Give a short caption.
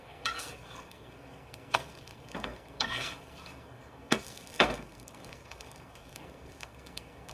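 Metal spatula scraping and clinking against a flat griddle pan as a toasting sandwich is lifted and turned: a scatter of short clinks and scrapes.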